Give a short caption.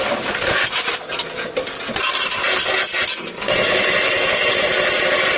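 Metal clinks and scrapes of hand tools and bolts on a cast-iron milling-machine tilting table, mixed with rubbing and rustling of a rag and plastic sheeting.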